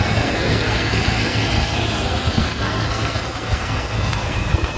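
A car pulling up to a lowered level-crossing barrier and idling, over a steady low hum.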